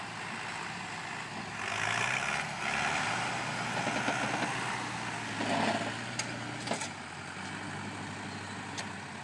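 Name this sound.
backhoe engine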